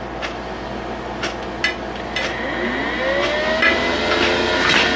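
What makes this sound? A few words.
fan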